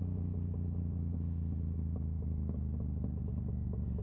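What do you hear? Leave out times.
Yamaha R7's parallel-twin engine running steadily at highway cruise.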